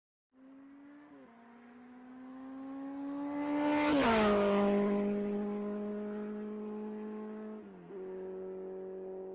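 A motorcycle engine revving past: its pitch climbs as it approaches, it is loudest about four seconds in, and its pitch drops as it goes by. A short dip in pitch, like a gear change, comes about seven and a half seconds in, and it begins to fade near the end.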